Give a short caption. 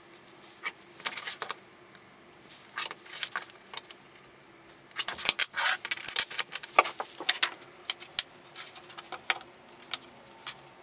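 Sharp clicks, taps and clatters of small walnut blocks and metal marking tools (a steel rule, a combination square, a mechanical pencil) being handled and set down on a workbench.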